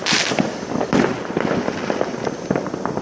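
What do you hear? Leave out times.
Fireworks going off at a distance: an unbroken run of many overlapping bangs and pops.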